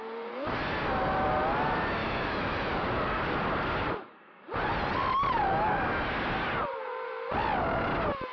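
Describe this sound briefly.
The brushless motors and propellers of a GE 220 FPV mini quadcopter, recorded by the camera on the quad itself. The whine rises and falls in pitch as the throttle is punched and cut, with repeated sudden gaps.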